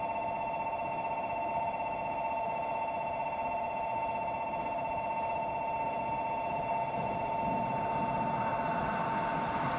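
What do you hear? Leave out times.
Station platform's train-approach warning alarm ringing continuously in two steady tones, warning that a train is about to pass through without stopping.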